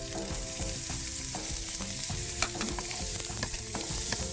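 Chopped onion sizzling in hot butter with garlic and ginger in a non-stick frying pan. A spatula stirs it, scraping and clicking against the pan now and then.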